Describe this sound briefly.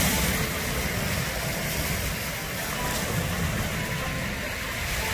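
Small sea waves breaking and washing over a rocky, pebbly shore, with wind buffeting the microphone as a low rumble.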